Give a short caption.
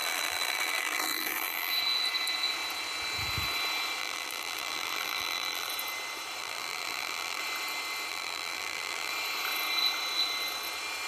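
DEWALT DCPW550 cordless power cleaner's battery-powered pump running with a steady whine and hiss of spray as it sprays soap through its soap wand at low pressure.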